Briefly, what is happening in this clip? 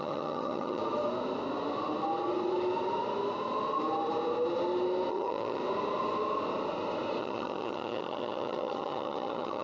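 Alstom metro train.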